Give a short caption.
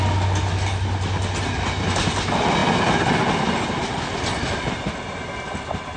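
A train passing on the railway line.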